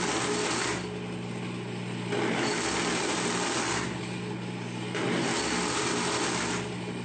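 Industrial overlock sewing machine stitching elastic onto a pajama waistband in four short runs of about a second and a half, stopping and starting between them, over a steady low hum.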